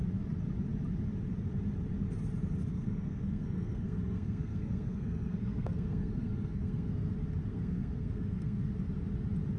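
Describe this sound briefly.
Steady low rumble of cabin noise inside a Boeing 787-9 airliner in flight: the drone of engines and airflow, unchanging throughout.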